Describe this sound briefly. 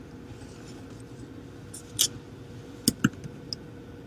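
Computer keyboard typing in short, uneven runs of keystrokes.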